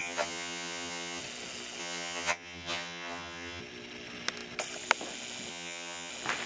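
Steady low electrical hum, with a few sharp clicks scattered through it, the loudest almost two and a half seconds in.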